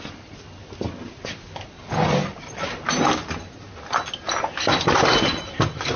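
Wooden crate of loose copper pipe fittings dragged out from a shelf under a workbench, the fittings clattering and shifting against each other in several short bursts. The loudest rattle comes about five seconds in.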